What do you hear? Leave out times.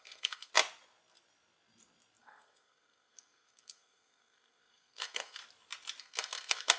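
Small screwdriver driving screws into a laptop's plastic bottom case.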